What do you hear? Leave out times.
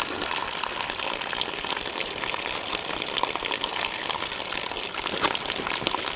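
Spring water pouring in a thin stream from a wooden log spout and splashing onto the ground below.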